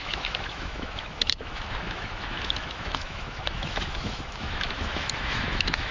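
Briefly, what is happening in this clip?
Wind rumbling on the microphone over water sloshing against a small kayak's hull, a steady noise throughout, with a few faint clicks.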